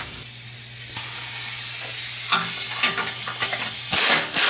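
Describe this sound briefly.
Pneumatic wrench running on the exhaust nuts.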